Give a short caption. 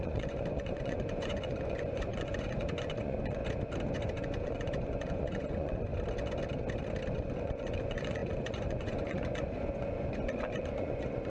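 Off-road race vehicle heard from inside its cockpit while driving on a dirt road: a loud, steady engine drone mixed with road noise and frequent small clicks and rattles.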